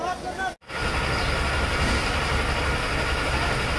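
Voices briefly. Then, after a sudden cut, a fire engine's diesel engine runs steadily and loudly with a deep, even rumble.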